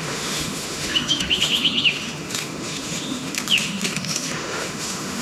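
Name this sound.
birds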